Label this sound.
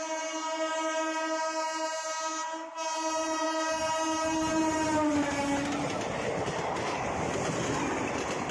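train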